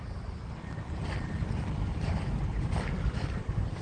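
Wind buffeting a phone microphone outdoors: a steady low rumble that grows a little louder about a second in, with a few faint knocks.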